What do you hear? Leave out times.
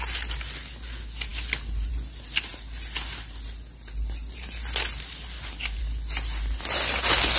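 Dry sticky-rice stalks rustling and crackling as they are cut and gathered by hand.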